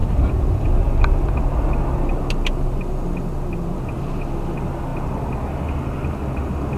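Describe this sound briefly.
Low rumble of a car's engine and road noise heard inside the cabin, steady and slowly fading.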